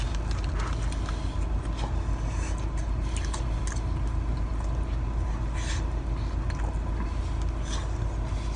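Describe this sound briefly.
Steady low rumble of a parked car's engine idling, heard from inside the cabin.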